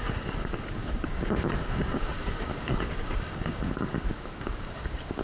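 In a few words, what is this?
water splashing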